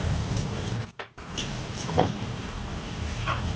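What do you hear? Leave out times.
Rain falling.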